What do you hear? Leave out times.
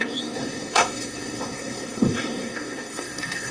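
Kitchen faucet turned on, water running steadily into a stainless steel sink. A single sharp click.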